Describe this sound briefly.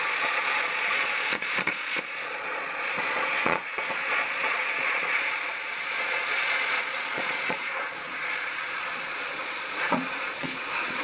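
Air plasma cutter cutting sheet steel.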